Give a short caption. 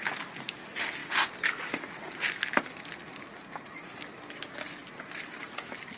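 Gloved hands gutting a sockeye salmon: irregular wet crackles, clicks and crunches of flesh and innards being worked, a few of them louder.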